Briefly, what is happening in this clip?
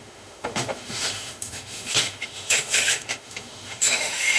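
Stainless steel kitchenware clattering and clinking as a steel bowl is handled and set down on a gas stove top.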